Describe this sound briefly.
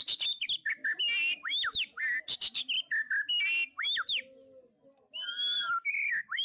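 White-rumped shama singing nonstop: fast whistled phrases that slide up and down, mixed with rapid clicking trills and a few short, harsh, hissing notes.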